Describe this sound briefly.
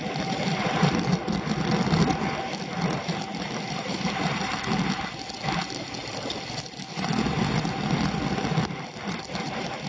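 Road racing bicycle riding at speed, heard from a handlebar-mounted camera: a steady mechanical whir of chain and tyres mixed with wind noise, swelling and easing in loudness.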